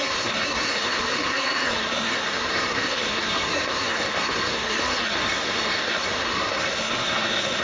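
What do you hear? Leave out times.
KitchenAid Classic Plus tilt-head stand mixer running steadily at speed, its wire whip beating cream cheese and whipping cream to a firm cheesecake filling.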